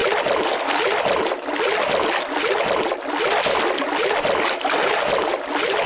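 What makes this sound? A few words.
water splash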